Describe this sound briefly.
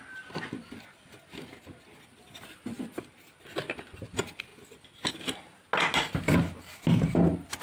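Scattered metal clinks and knocks, a few of them sharp and loud, from a screwdriver and the metal housing parts of a Globe electric hand planer being taken apart by hand.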